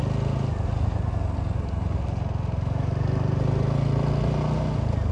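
Motorcycle engine running steadily at low cruising speed, heard up close from the rider's own bike.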